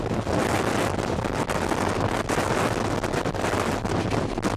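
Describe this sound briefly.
Passenger train running at about 105 km/h, heard from an open coach doorway: a steady, loud rush of wind buffeting the microphone over the rolling noise of the coach on the track, with many short, irregular knocks.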